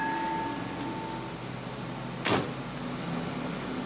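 A single sharp slam of a car door about two and a half seconds in, over a low steady background. Before it, a ringing tone, likely the level-crossing bell, fades away in the first second and a half.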